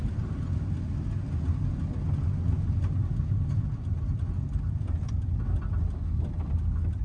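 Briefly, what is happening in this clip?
Kei truck driving on a wet road, heard from inside the cab: a steady low engine and road rumble with tyre hiss. A few sharp knocks come through the body.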